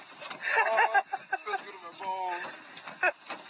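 Speech: voices talking, with one drawn-out vocal sound a little past halfway.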